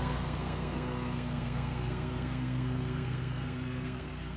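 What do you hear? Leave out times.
Scag Tiger Cat II zero-turn mower's engine running steadily under load with the blades cutting grass.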